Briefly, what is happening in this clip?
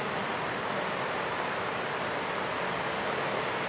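A steady rushing noise, even and unbroken throughout.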